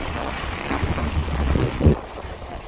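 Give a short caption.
Wind rushing over the microphone of a camera carried by a skier moving downhill, mixed with the hiss of skis sliding over packed snow.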